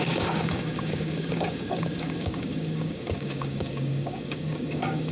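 Light, scattered clicks and taps, with a faint low hum under them, of hands working a spring-loaded kulemka marten trap while setting it.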